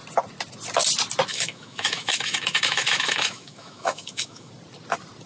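Photocards being slid into the pockets of a clear plastic binder sleeve: crinkling plastic and card clicks, sharpest a little over half a second in, with a longer rustle in the middle, then a few soft ticks.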